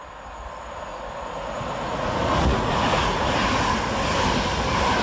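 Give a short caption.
LNER InterCity 225 train, a Class 91 electric locomotive propelling Mark 4 coaches, passing through the station.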